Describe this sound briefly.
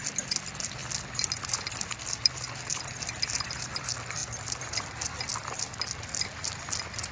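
Metal leash clips and collar tags jingling and clicking as several leashed dogs walk along.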